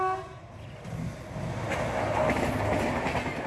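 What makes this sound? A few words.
passenger train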